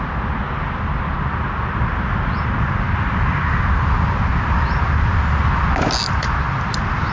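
Wind rushing steadily over the microphone. About five and a half seconds in there is a sharp knock, and near the end a run of small clicks and rustles as the float rod is snatched up and struck into a biting fish.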